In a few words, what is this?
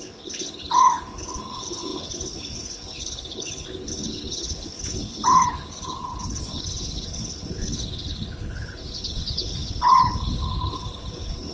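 animal call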